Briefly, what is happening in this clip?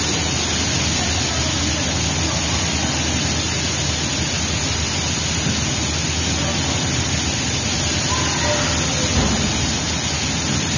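Factory machinery running in a hall of wire-spooling machines: a steady, unchanging hiss with a high, bright edge on top.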